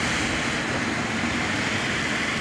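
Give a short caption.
Steady rushing noise of rainwater running along a roadside gutter.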